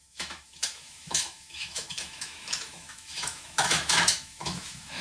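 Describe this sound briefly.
A 2.5-inch SSD being slid out of the drive bay of a white polycarbonate MacBook.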